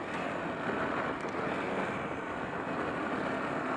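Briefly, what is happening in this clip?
Yamaha WR250R's single-cylinder four-stroke engine running as the bike is ridden over a muddy, snowy dirt track, its pitch rising and falling a little with the throttle.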